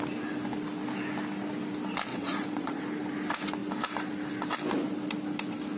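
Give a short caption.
Small knife chopping garlic cloves on a stainless steel plate: irregular sharp clicks as the blade strikes the steel, over a steady low hum.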